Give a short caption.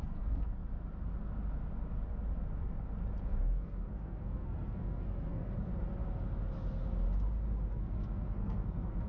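Loaded Scania R500 truck's diesel engine running under way, a steady low drone with road rumble.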